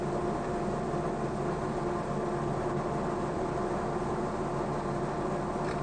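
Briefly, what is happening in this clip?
Saw-sharpening machine running with a steady hum made of several held tones.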